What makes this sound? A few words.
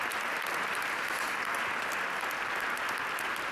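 applause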